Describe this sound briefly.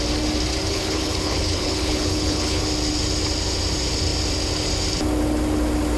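Volumetric concrete mixer truck running steadily as it discharges concrete down its chute, a constant machine drone with a steady hum.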